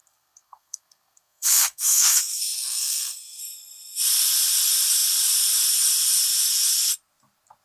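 An aerosol can spraying. A sharp loud first blast is followed by about a second and a half of uneven hissing. After a short pause comes a steady hiss of about three seconds that cuts off suddenly.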